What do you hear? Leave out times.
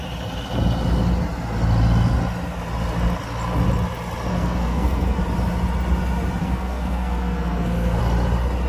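Kubota combine harvester running: a steady low diesel engine hum with mechanical clatter, rising and falling in loudness.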